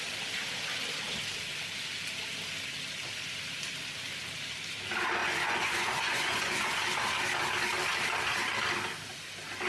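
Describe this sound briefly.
Haddock fillets sizzling in butter in a frying pan, a steady hiss.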